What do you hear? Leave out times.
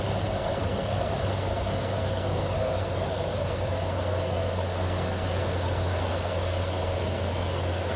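LML Duramax 6.6 L V8 turbo diesel with a Stealth 64 turbocharger running, a high, steady turbo whistle over the engine.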